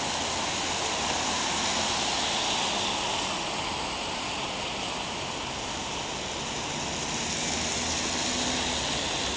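Steady city street noise: traffic on rain-wet roads, heard as an even hiss.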